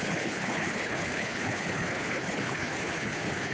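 Steady rush of a river flowing over a rocky bed, an even hiss of moving water.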